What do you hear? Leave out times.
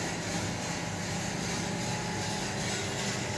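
AKS 10 Super gas-fired drum coffee roaster running: a steady mechanical hum with several constant low tones over an even hiss from its burner and fans.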